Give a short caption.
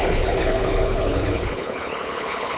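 Truck horn and engine sounds: a held horn tone with several low rumbling bursts.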